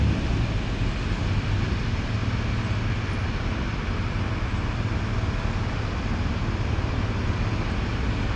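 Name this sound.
traffic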